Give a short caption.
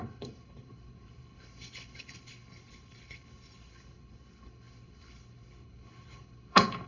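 A deck of tarot cards being handled and shuffled: soft sliding and rubbing of the cards.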